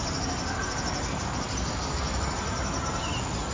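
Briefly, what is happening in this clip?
Ambience of a leafy garden path: a steady low rumble, a thin high steady insect drone, and a few faint bird calls.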